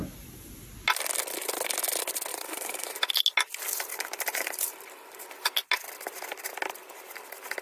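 Paper being handled and worked by hand: a soft thump at the start, then scraping and rustling with sharp clicks now and then.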